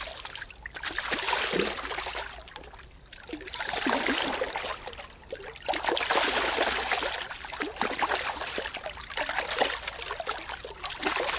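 A common carp on a fishing line thrashing and splashing in shallow water against the rocks of the bank. The splashing comes in a few short bursts at first, then goes on almost without a break for the second half.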